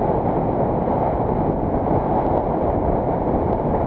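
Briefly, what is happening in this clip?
Heavy, steady wind rush on the microphone of a camera riding on a moving motorbike, with road noise mixed in.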